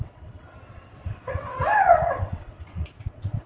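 A young infant gives one short whimpering cry about one and a half seconds in, rising and then falling in pitch, over soft low bumps from the baby being handled.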